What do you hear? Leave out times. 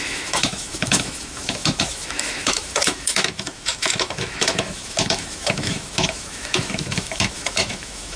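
Irregular light metallic clicks and taps from a screwdriver and screws working on a Tillotson carburetor of a Pioneer P40 chainsaw, as the carburetor is held against the reed plate and its mounting screws are started.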